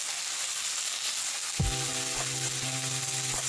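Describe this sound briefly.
Butter sizzling and spitting as flour-dredged chicken breasts fry in a stainless steel skillet, with a steady hiss and scattered sharp clicks of a metal fork against the pan as the pieces are turned.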